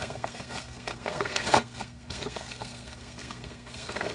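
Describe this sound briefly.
Crinkling and crackling of a yellow Amazon padded paper mailer as it is pulled open and handled, in irregular crackles throughout.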